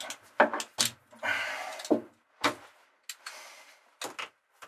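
Hands and a screwdriver working on a hose fitting at a bulkhead-mounted pump: a string of sharp clicks and knocks, with two short scraping sounds in the middle.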